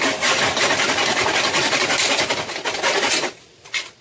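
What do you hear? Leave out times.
Tenon saw cutting through a thick fallen branch, a steady back-and-forth rasping that stops briefly a few times.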